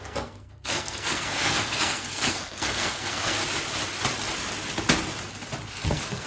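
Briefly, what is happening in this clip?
Packaging around a new kitchen cabinet being handled and crumpled.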